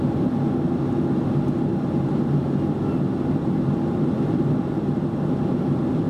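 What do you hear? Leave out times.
Steady cabin noise of a Boeing 737-800 airliner in flight: the even drone of its CFM56 jet engines and the airflow over the fuselage, with a thin steady tone above it.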